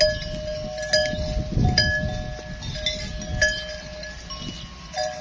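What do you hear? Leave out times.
Metal livestock bells clinking irregularly, each strike ringing briefly.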